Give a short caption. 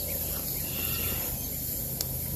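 Chicken drumsticks sizzling on a barbecue grill grate.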